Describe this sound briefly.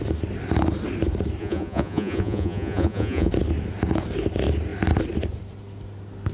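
Close-miked ASMR trigger noises: irregular scratching and rubbing with many small clicks, broken by a few short pauses.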